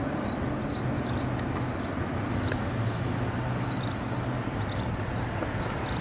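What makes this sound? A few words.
chirping animal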